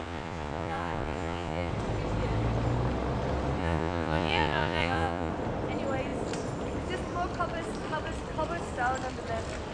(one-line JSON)
{"title": "Berlin: Vermessungspunkt Maybachufer / Bürknerstraße - Klangvermessung Kreuzkölln ::: 27.06.2010 ::: 01:31", "date": "2010-06-27 01:31:00", "latitude": "52.49", "longitude": "13.43", "altitude": "39", "timezone": "Europe/Berlin"}